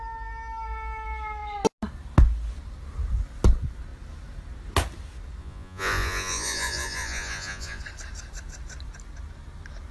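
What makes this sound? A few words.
cat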